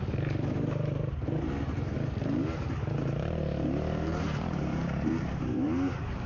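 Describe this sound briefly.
A racing engine running hard, revving up and falling back again and again over a steady low drone.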